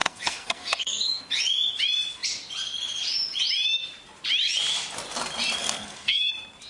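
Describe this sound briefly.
A cageful of European goldfinches of the large 'major' form chirping and twittering, many short, quick calls overlapping at once.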